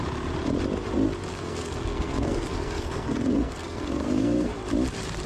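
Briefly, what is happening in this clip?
Beta enduro dirt bike engine running while being ridden, its pitch repeatedly rising and falling with the throttle.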